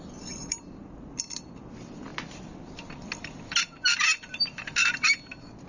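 Light metallic clinks and clicks from a hand winch and its steel cable being handled. They are scattered and faint at first, then come as a quick run of louder clinks with a brief ring in the second half.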